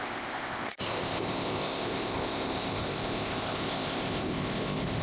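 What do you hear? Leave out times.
Water rushing down a rocky mountain waterfall and its cascades, a steady hiss of falling water.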